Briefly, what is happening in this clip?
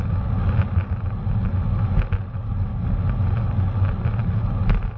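Steady low rumble of wind buffeting and tyre and road noise from riding a bicycle, picked up through a GoPro Hero 4 Black's microphone, with a few light clicks.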